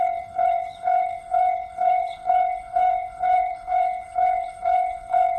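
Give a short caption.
Japanese railway level-crossing warning bell ringing steadily while the crossing is active.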